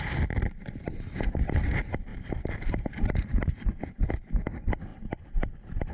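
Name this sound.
airsoft gun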